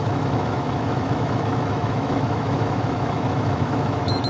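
Diesel engine of a Freightliner-chassis motorhome idling steadily, heard inside the cab. Near the end, the Meritor Wabco collision mitigation display gives short high beeps, the start of its forward-collision warning in demo mode.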